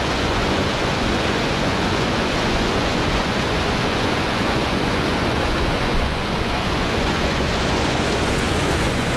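Loud, steady rush of white water churning below a river dam at a fish ladder.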